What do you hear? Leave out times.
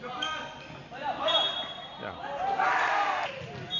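Several voices of players and spectators talking and calling out in a large, echoing gymnasium.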